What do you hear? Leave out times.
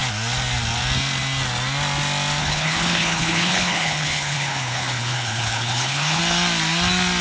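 Two-stroke chainsaw cutting into a felled fan palm's trunk, its engine speed rising and falling again and again as the chain loads up in the cut.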